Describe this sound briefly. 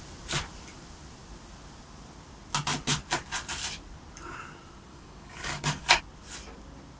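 Kitchen knife chopping an onion into small dice on a wooden cutting board.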